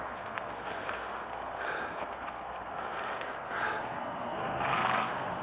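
Horse hooves at a walk on dry grass and dirt, an uneven clopping that grows louder near the end.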